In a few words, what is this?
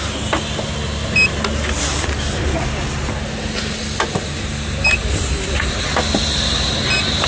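paint gauge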